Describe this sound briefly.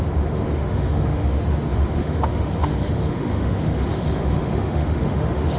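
Outdoor ambience with low wind rumble on the microphone and a quick run of high, thin chirps.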